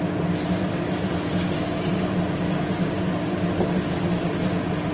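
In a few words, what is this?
fan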